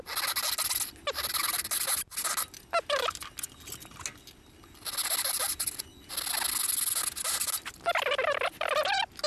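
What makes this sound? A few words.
hand saw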